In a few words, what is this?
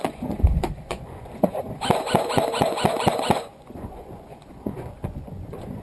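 airsoft gun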